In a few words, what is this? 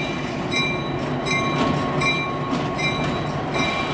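locomotive bell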